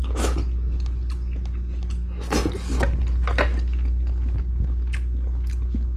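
A person chewing and biting food with the mouth open, with wet smacking and short crunchy clicks now and then, over a steady low hum.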